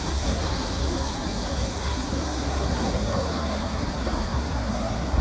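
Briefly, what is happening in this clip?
Steady traffic noise, a continuous hiss and rumble.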